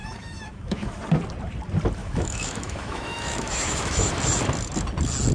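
Wind buffeting the microphone and water along the hull of a Pearson 26 sailboat coming through a tack, with scattered knocks and rattles from the sheets and winch as the genoa is trimmed. The sharpest knock comes about one and a half seconds in.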